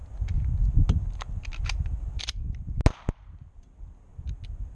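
Taurus PT111 9mm pistol in a reload drill: a run of sharp clicks and clatter from the gun being dry-fired on an empty magazine, the magazine changed and the slide racked, then a single shot about three seconds in, the loudest sound.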